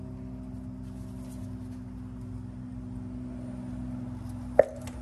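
A steady low hum with one sharp metallic clink near the end: a hand tool knocking against metal in a car's engine bay.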